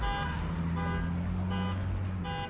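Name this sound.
car horn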